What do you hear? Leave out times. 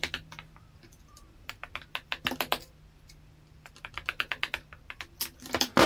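Hand ratchet clicking in quick bursts, again and again, as screws are worked loose.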